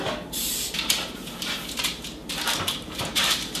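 Cooking oil sprayer hissing in several short bursts onto parchment paper in metal baking pans, with parchment paper crinkling and the pans being handled in between.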